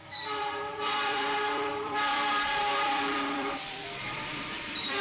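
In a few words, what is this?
train horn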